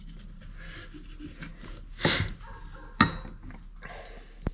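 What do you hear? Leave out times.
An old piston oil ring scraping around the ring grooves of a piston, clearing out carbon to leave a smooth seat for new rings: steady metal-on-metal rubbing and scratching.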